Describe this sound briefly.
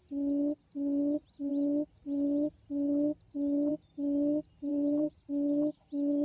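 Quail lure call played from a small device beside the trap.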